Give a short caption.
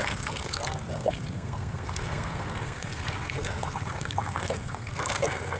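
Shallow seawater sloshing and splashing close to the microphone, with scattered small splashes over a steady low rush.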